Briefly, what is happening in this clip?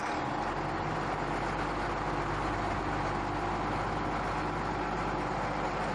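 International DT466 7.6-litre inline-six diesel idling steadily.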